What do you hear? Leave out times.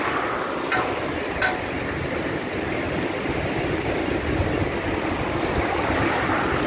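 Street ambience heard from a moving bicycle.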